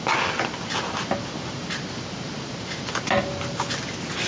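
Scissors trimming off an end: a few soft snips in the first second, then a sharper click with a short ring about three seconds in.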